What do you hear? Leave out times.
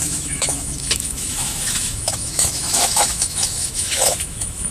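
Scattered light scrapes and clicks of a small metal hand tool and fingers packing dark moulding earth around a metal pattern in a wooden mould box for casting. The ticks come singly.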